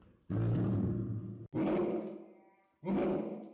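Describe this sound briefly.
St. Bernard barking.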